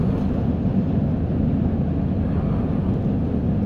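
Steady low rumbling noise with no events standing out, heard through a muffled, covered phone microphone.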